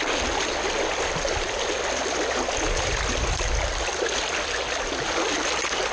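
Steady rush of a fast, high-running river flowing around a wading angler, with two short clicks about two seconds apart.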